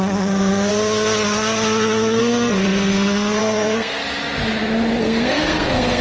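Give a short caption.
Rally1 rally cars' turbocharged four-cylinder engines driven flat out past the listener one after another, revving hard with fast rises and falls in pitch through gear changes and lifts.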